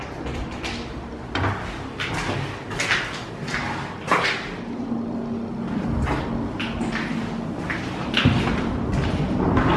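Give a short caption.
Irregular knocks and scuffs, like footsteps and small bumps, on a bare, debris-strewn floor in an emptied house.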